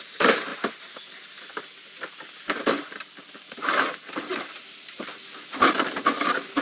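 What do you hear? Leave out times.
Scattered sharp knocks, clicks and rattles from a steel up-and-over garage door being pulled down and shut.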